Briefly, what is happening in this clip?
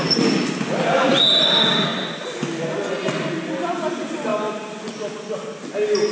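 A basketball game in a large gym: the ball being dribbled in a series of short knocks on the court, under players' and coaches' voices, with the hall's echo.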